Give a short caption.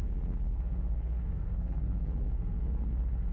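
High-speed passenger boat's engines running steadily at cruising speed, heard from inside the cabin as a loud, even low drone with a few steady tones above it.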